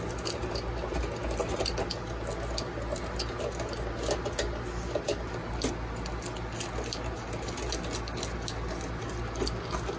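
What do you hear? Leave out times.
Hand screwdriver driving the power-supply mounting screws into the back of a steel PC case: faint, irregular small clicks and ticks of the bit turning in the screws, over a low steady hum.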